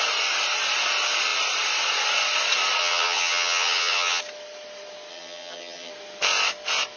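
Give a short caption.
Wood lathe running while a turning tool cuts into the spinning wood.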